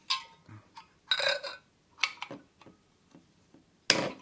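Pliers clicking and snipping at the thin wire frame of a high-pressure sodium lamp's inner assembly: a run of sharp metallic clicks and short clinks, one with a brief ring about one and a half seconds in, and the loudest, sharpest snap about four seconds in.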